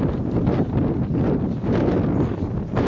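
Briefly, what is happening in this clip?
Wind buffeting the microphone: a loud low rumble that swells in gusts several times.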